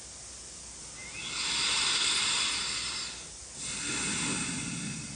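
A man breathing, faint: two slow breaths, the first about two seconds long and the second a little shorter, with near silence around them.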